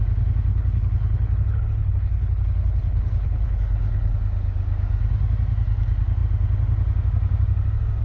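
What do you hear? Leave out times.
Motorcycle engine running steadily at a low cruise, heard from a camera mounted on the bike, with a deep drone and slight rises and falls in revs.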